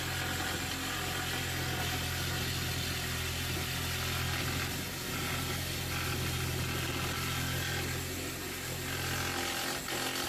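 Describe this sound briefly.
Reciprocating saw running steadily as its blade cuts along the edge of a wooden dresser top, trimming an excess piece flush.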